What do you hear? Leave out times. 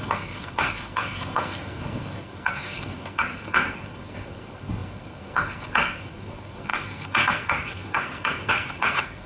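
Chalk writing on a chalkboard: sharp taps and short scratches as figures are written, in irregular clusters of strokes with brief pauses between them.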